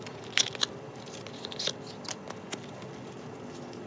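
Close handling of a small cardboard box and a small round container: a few sharp clicks and light rustles of cardboard and packaging, busiest in the first three seconds and then thinning out.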